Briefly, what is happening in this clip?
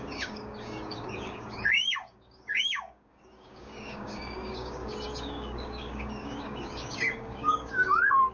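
Caged bird calling: a few loud squawks that drop in pitch, with many short, quick chirps between them.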